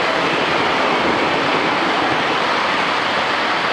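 Model train passing close by, its wheels on the track making a steady rushing noise.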